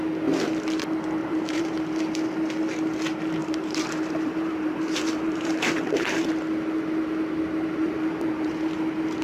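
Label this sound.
crunchy slime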